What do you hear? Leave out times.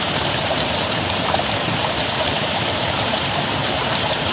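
Water gushing from a pipe outlet and splashing onto stones in a shallow stream, a steady rushing splash.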